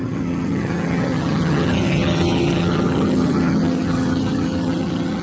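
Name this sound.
tractor engine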